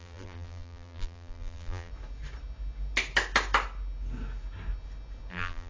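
Scattered sharp clicks and taps, with a quick run of four loud ones about halfway through.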